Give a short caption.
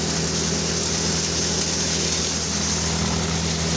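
Tractor-driven multicrop thresher running steadily: the tractor engine's even hum under a constant hiss of the threshing machine and grain pouring from the outlet chute into a jute sack.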